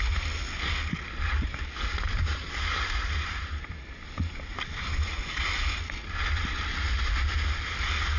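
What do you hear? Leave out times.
Wind rumbling on the microphone of a skier going downhill, over the hiss of skis carving on packed snow, swelling and fading with each turn.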